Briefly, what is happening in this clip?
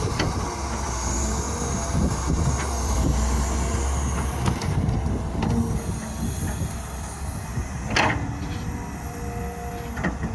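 Kobelco hydraulic excavator working as it digs and scoops soil with its bucket: a steady low engine drone with occasional knocks and clanks.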